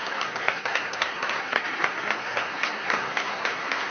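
A roomful of people applauding steadily: many hands clapping in a dense, even patter.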